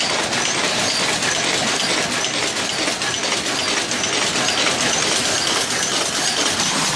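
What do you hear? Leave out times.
Power loom weaving striped chenille fabric, a fast, steady mechanical clatter.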